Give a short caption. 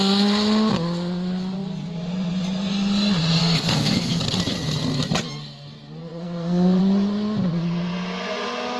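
R5 rally cars' 1.6-litre turbocharged four-cylinder engines accelerating hard, one car after another, the engine note climbing and dropping back at each upshift, with a stretch of quick throttle blips along the way.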